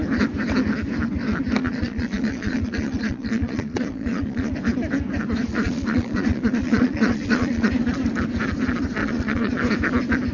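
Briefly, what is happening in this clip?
A flock of ducks quacking continuously, many calls overlapping.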